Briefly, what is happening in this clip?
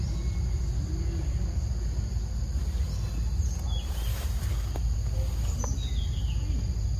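Insects droning steadily at a high pitch, with a few short bird chirps now and then over a steady low rumble.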